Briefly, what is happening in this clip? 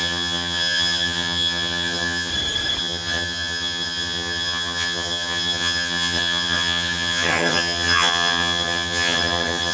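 Steady, high-pitched drone of forest insects at two fixed pitches.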